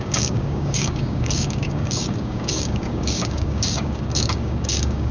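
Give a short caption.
Ratchet wrench worked in short, quick strokes, about eleven bursts of clicking at a steady pace. It is loosening the clamp on a cracked bypass heater hose.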